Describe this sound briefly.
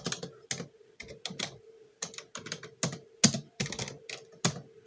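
Typing on a computer keyboard: irregular runs of keystrokes with short pauses between them, over a faint steady hum.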